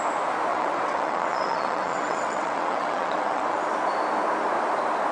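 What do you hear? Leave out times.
Steady hiss of road traffic.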